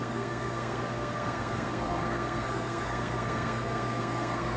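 Steady background hum and hiss of indoor machinery, with a low drone and a thin, steady high tone.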